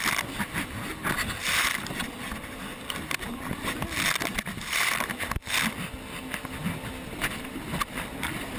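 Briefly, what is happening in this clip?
Yamaha WaveRunner jet ski running at speed across choppy sea: a loud, uneven rush of wind and water spray with the engine underneath, and repeated knocks as the hull hits the waves.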